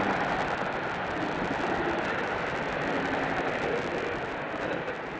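Audience applauding in a hall. The applause starts suddenly and slowly dies down.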